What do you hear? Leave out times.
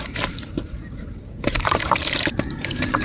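Dry, sandy mud chunks crushed and crumbled by hand, with irregular crunching and crackling as pieces break off and plop and splash into muddy water, sped up to double speed.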